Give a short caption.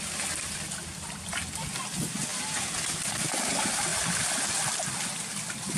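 Macaques dropping from an overhanging tree into a river: scattered rustling of leaves and branches.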